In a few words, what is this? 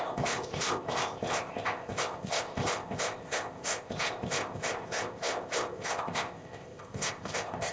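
ratchet wrench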